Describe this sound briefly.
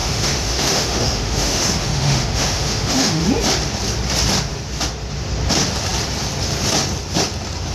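Thin clear plastic bag crinkling and rustling in irregular bursts as it is grabbed, squeezed and pushed across a tiled floor.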